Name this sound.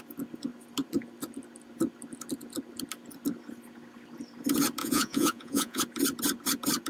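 chisel and file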